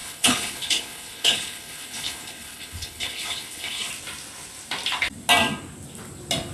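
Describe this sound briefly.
Metal spatula clinking and scraping against a wok as vegetable fritters fry in oil, with a faint sizzle underneath. The clinks come irregularly, a handful of sharp ones spread through.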